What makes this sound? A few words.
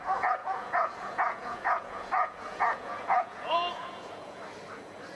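dog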